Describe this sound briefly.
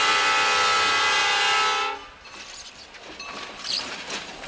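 An EMD GP38 diesel locomotive's air horn sounds the grade-crossing signal of two long blasts, a short one and a final long one. After the horn stops, the covered hopper cars roll through the crossing with a steady clickety-clack of wheels over the rail joints.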